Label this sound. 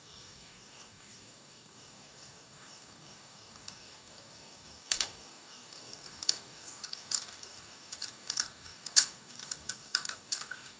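battery charger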